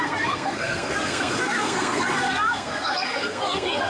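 Indistinct chatter of many people talking at once, a crowd of beachgoers, over a steady background hiss of outdoor noise.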